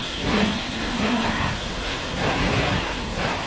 Lithuania, Utena, industrial
at the entrance of metal product factory
20 January 2011